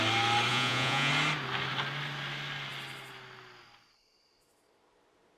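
Car engine accelerating as the car pulls away, its pitch rising slightly, then fading as it drives off. The sound cuts off abruptly about four seconds in.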